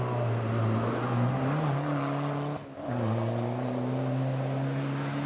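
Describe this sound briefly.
First-generation Škoda Fabia rally car's engine running hard at speed, a steady high note with small dips.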